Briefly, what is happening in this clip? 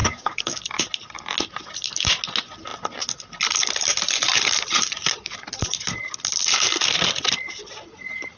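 Cardboard packaging being torn open and handled by hand: bursts of tearing and crinkling, with a few sharp knocks and clicks in between.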